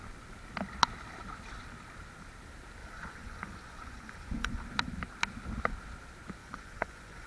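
Small boat underway, its engine running steadily, with scattered sharp taps and ticks through it.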